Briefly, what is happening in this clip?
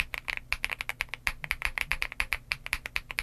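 Continuous fast typing on a Wobkey Rainy75 aluminium-cased mechanical keyboard with JWK linear switches and Cherry-profile PBT keycaps: a dense stream of key clacks.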